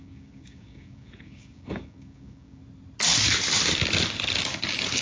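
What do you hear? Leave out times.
Clothes and plastic hangers being handled: a few sharp snaps and clacks as shirts are pulled off pink plastic hangers and folded.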